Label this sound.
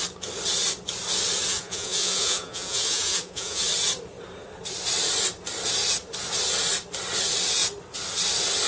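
airbrush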